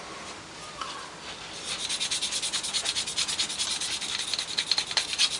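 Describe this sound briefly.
Abrasive side of a polishing stick rubbed in quick short strokes over the plastic wing-root joint of an Airfix Bf109E model kit, flattening off dried glue marks. A couple of light handling clicks come first.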